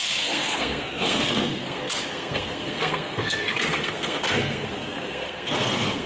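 Fully automatic 4-cavity PET bottle blow moulding machine cycling: loud hisses of compressed air venting, one right at the start, one about a second in, and one near the end, with sharp pneumatic clacks of the moving mechanism in between, over a steady machine hum.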